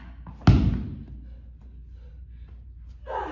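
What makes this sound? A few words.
medicine ball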